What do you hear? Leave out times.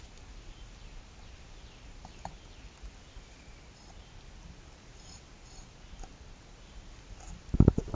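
Concrete retaining-wall blocks knocking against each other as they are set and shifted into place.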